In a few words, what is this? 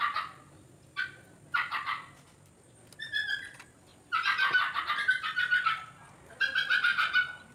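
animal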